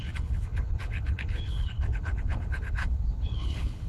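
Metal gasket scraper scratching in short, irregular strokes on the water pump mounting face of a 1967 Ford F100's cast-iron 240 inline-six block, cleaning off old gasket residue.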